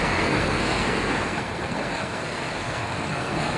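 Sea water rushing and splashing along the hull of a longline fishing vessel under way, with wind. A steady hiss that eases slightly about a second in.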